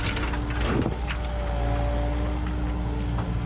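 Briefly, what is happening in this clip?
Kubota KX080 excavator's diesel engine running steadily as its bucket tears down the pool wall and coping.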